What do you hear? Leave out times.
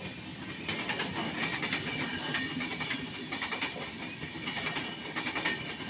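A freight train passing at speed, its wagon wheels clattering over the rail joints in a quick repeated rhythm.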